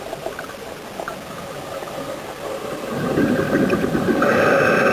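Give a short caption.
A scuba diver breathing through an open-circuit regulator underwater.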